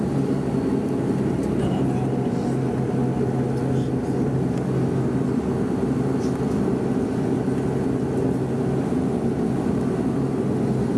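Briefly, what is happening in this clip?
Steady drone of a Bombardier Dash 8-Q400's Pratt & Whitney PW150A turboprop engines and propellers, heard inside the passenger cabin: a low hum with a few steady tones above it.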